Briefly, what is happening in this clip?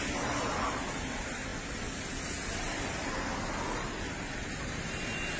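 Steady traffic rumble of cars idling and moving in a crowded queue at a filling station.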